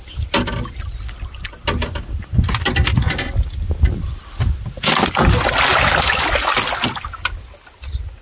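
Water splashing and sloshing against a boat's side as a hooked barbel (catfish) thrashes at the surface, with a few knocks on the hull; the biggest splash comes about five seconds in.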